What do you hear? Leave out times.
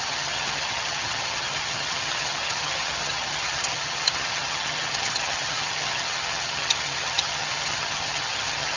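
Steady rain falling, an even hiss with scattered sharper drop ticks. A low steady hum runs underneath.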